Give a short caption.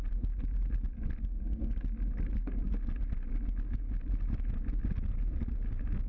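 Wind buffeting the microphone: a loud, steady low rumble and rush, with no break through the whole stretch.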